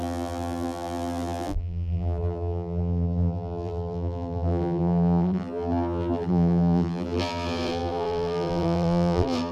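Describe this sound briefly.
A performance car's engine running hard.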